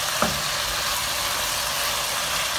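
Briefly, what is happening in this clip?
Chicken pieces frying in oil in a pan: a steady sizzle with faint spatula taps as they are stirred.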